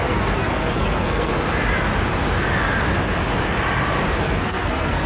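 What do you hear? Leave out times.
Steady rush of flowing river water.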